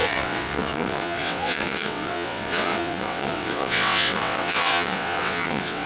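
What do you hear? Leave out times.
Irregular clicks and knocks of wire connectors and the plastic chassis being handled and pushed onto a CRT TV's circuit board.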